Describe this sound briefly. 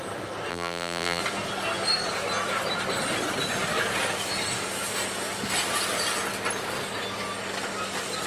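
Hitachi tracked excavator working: a steady low engine hum with many scattered, short metallic squeaks and clanks from its steel tracks and bucket.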